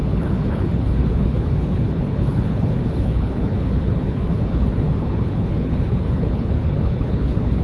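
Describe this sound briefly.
Steady low rumbling background noise, even throughout with no distinct events.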